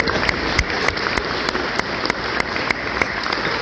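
Audience applauding, with one clapper close by clapping steadily about three times a second over the general clapping of the crowd.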